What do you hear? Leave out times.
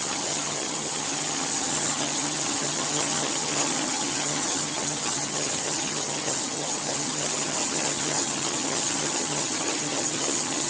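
Sheet-fed offset printing press running: a steady, even machine noise with a strong high hiss.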